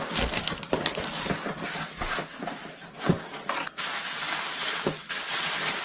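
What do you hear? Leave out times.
Plastic packaging rustling and crinkling as items are unwrapped and a hand digs through packing peanuts in a cardboard box. A few small knocks are heard along the way.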